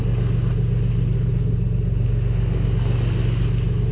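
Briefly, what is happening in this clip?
Charter boat's engine running with a steady low drone.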